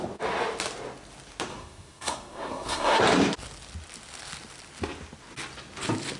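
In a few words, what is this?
cling film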